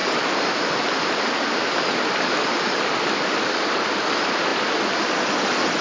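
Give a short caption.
Shallow mountain stream rushing steadily over rocks and stones, a continuous even water noise.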